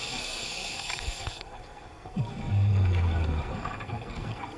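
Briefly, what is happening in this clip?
A scuba diver breathing through a regulator, heard underwater.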